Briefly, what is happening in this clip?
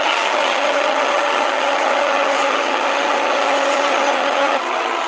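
The Champion 100T grader's 16-cylinder, 18-litre Detroit Diesel two-stroke engine running steadily, a hum of even tones over rough engine noise, heard from inside the cab.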